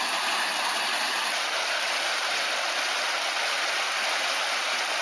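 Small waterfall on a rocky stream: water splashing and rushing, steady throughout.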